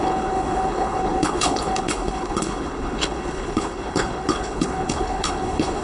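Popcorn kernels popping one by one in a covered stainless-steel pot, a dozen or so scattered, irregular pops over a faint steady hum: the sparse popping near the end of a batch.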